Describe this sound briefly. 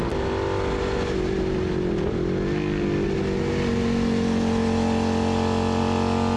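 Suzuki SV650 V-twin motorcycle engine running under way.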